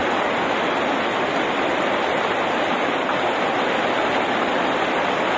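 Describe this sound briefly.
Heavy rain pouring steadily in a rainstorm.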